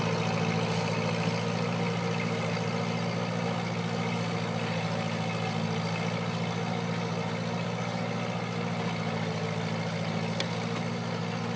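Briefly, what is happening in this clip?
1945 Ford 2N tractor's four-cylinder flathead engine running steadily under load while pulling a plow through the soil.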